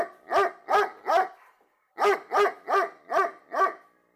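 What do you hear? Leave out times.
A dog barking.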